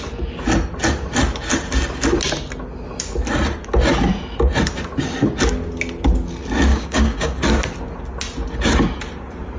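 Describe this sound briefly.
Drawknife shaving a wooden tenon held in a vise: many short scraping cuts in quick runs with brief pauses, some strokes much louder than others, as the tenon is roughed to a taper.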